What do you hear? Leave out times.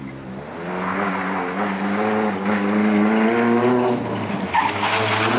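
A Nissan Sunny rally car's engine revving hard, its pitch rising and falling repeatedly as the driver lifts and accelerates, growing louder as the car approaches. Tyre noise from the loose, gritty surface comes over it as the car corners.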